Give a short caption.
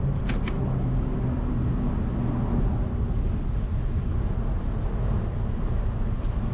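Steady rush of wind and road noise on a bicycle-mounted camera riding along a street.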